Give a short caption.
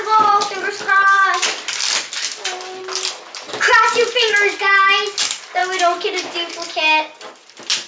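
Young girls' voices talking, the words not made out, over intermittent crackling and tearing of the plastic seals and wrapping being peeled off LOL Surprise balls.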